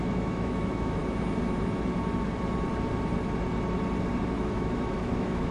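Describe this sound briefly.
Heavy truck engines running steadily at low revs, with a constant hum of several fixed tones.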